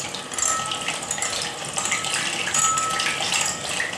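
Raw eggs being whisked by hand in a plastic measuring jug: a wet, churning liquid sound with light clicks of the whisk against the jug.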